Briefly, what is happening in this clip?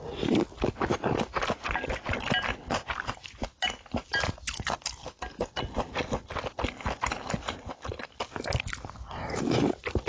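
Close-miked chewing of a mouthful of tteokguk, chewy rice cake slices and meat dumpling in broth, as many quick, wet mouth clicks.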